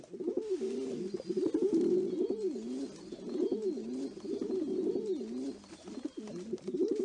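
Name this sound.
pigeon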